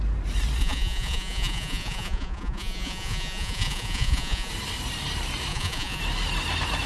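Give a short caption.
The small electric motors and plastic gear trains of a remote-controlled Lego Technic 42030 Volvo L350F wheel loader whine as it raises its bucket and drives through snow.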